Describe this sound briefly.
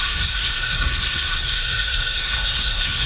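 Zip line trolley pulleys running fast along the steel cable, a steady high whine of several tones over heavy wind rushing on the microphone.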